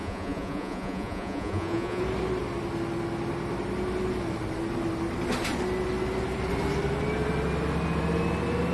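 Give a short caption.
Renault R312 city bus's diesel engine heard from on board, rising in pitch as it accelerates.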